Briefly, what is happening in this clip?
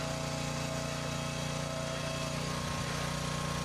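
Grillo G85d two-wheel tractor's engine running steadily under load while its front angle blade pushes and spreads compost.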